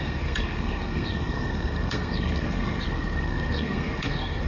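Three sharp single clicks, spaced about a second and a half to two seconds apart, of a switch being pressed as the TV's test patterns change. Behind them is a faint steady hum.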